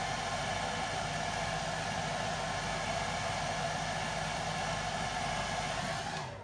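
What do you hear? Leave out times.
Handheld hair dryer blowing steadily at close range, drying silicone SculptGel on the skin.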